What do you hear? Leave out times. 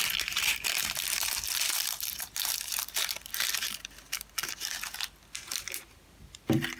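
Dry onion skins crackling and rustling as hands press them around a string-wrapped egg to dye it.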